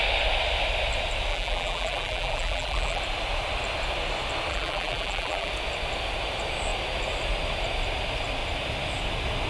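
Airbus A320-214's CFM56 turbofan engines at takeoff thrust, heard from behind as the jet climbs away: a steady roar that slowly fades.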